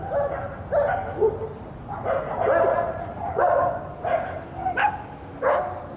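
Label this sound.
dog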